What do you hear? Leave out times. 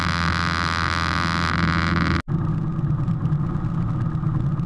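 Single-engine light aircraft's piston engine and propeller droning steadily, heard from inside the cockpit, with loud wind and engine noise in flight.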